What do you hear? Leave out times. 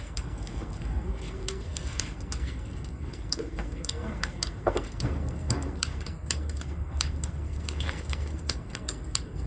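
Metal spoon stirring wet chopped green chili sauce in a ceramic bowl, with quiet, irregular clinks and scrapes against the bowl.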